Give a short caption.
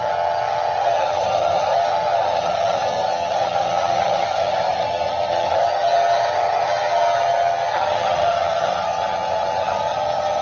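Chainsaw cutting through a log at high revs, its engine pitch sagging and recovering several times as it works through the wood.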